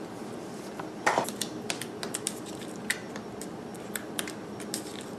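A plastic lid is pried off a small plastic portion cup with a click about a second in. Then fingers poke the slime in the cup, giving faint, scattered sticky clicks and pops.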